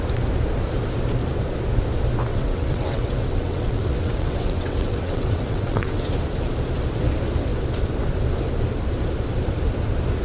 Wind in Pines with Snow and ice Falling from Trees Figuried
breeze, ice, pine, pines, snow, Trees, wind, windy